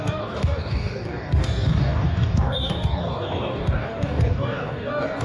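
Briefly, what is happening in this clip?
Busy gymnasium sound during a volleyball match: many overlapping voices of players and spectators calling and chattering, echoing in the large hall, with balls bouncing on the hardwood floor and short squeaks of sneakers on the court.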